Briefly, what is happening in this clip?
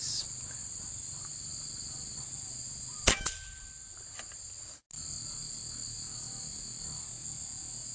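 Steady high-pitched buzzing of insects.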